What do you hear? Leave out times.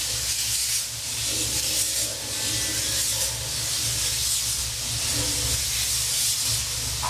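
Steady hissing noise over a low hum, with faint short tones coming and going.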